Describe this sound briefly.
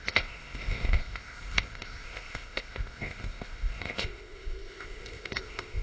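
Scrambling over large stone breakwall blocks: many small scuffs, clicks and scrapes of shoes and hands on the rock, over a low rumble of waves and wind on the microphone.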